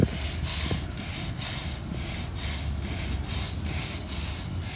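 Stiff-bristled push broom scrubbing granular oil-absorbent powder (flubber dust) back and forth over asphalt pavement: a rhythmic rasping scrape, about two to three strokes a second.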